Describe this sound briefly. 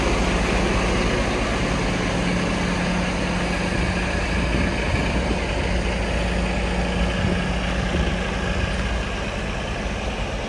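Mercedes-Benz Arocs 1843 tractor unit's six-cylinder diesel engine running steadily at idle.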